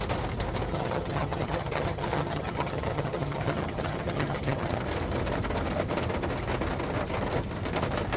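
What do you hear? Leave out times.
Heavy rain hitting a car's roof and windscreen, heard from inside the cabin as a dense hiss packed with quick ticks of drops, over the low steady rumble of the car.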